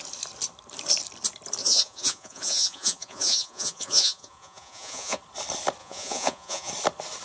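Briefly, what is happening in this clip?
Hot Wheels Race & Rinse car wash playset working: rapid plastic clicking and rattling as a die-cast car is carried down through the wet wash tower.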